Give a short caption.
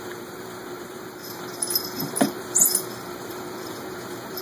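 A kitten playing in a cat-tree perch.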